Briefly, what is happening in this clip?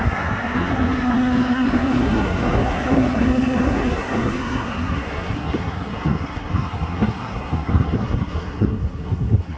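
City transit buses driving past in street traffic.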